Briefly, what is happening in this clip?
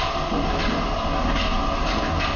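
Hotel shower running at moderate flow, water spraying onto the tiled floor of the stall with a steady rush, a low rumble and a few louder spatters.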